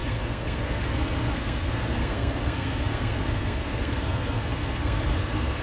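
Steady low rumble and even hiss of background noise, with no distinct events.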